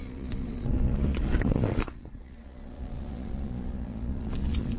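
Steady hum of a small boat's electric trolling motor over a low rumble; the hum fades out about two seconds in and comes back near the end, with a few short clicks.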